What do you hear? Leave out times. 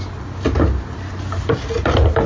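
Irregular sharp knocks and taps on a wooden deck as a dog and its handler move among sample containers set on boards, some coming in quick pairs.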